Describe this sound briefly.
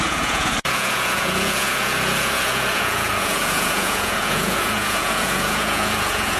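Mini tractor's engine running steadily under load as the tractor churns through mud and muddy water.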